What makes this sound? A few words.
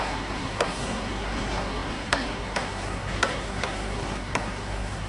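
writing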